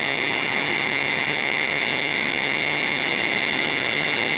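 Steady noise of breaking surf with wind on the microphone, with no distinct events.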